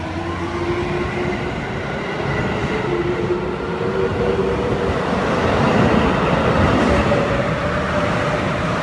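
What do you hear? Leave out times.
Yellow Seibu electric commuter train pulling out and gathering speed: its traction motors whine in several tones that climb steadily in pitch.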